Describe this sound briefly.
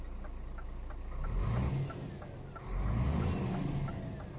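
Scania R410 truck's 13-litre straight-six diesel idling steadily with a light regular tick, heard from inside the cab.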